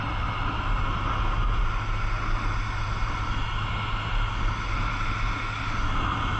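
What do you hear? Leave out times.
Steady rushing of a water stream pouring from the ladder pipe nozzle at the top of a fire truck's aerial ladder, with wind on the microphone and a constant low rumble underneath.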